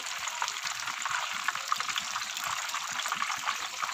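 Pork leg deep-frying in a pan of oil: a faint, steady sizzle with fine crackling.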